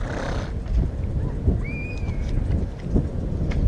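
Horse grazing right at the microphone: a breathy snort about half a second in, then a few dull low thuds as it moves.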